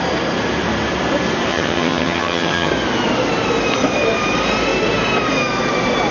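Steady background din of a busy place, with faint high whining tones that slowly drift in pitch, like distant rail or machinery noise.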